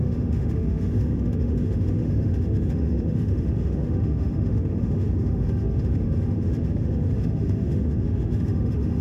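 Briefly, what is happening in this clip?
Aircraft engines and airflow making a steady low drone with a constant hum in it.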